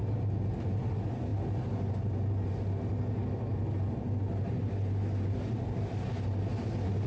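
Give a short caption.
Steady running noise of a passenger train coach at speed, heard from inside the coach: wheels rumbling on the rails under a strong low drone.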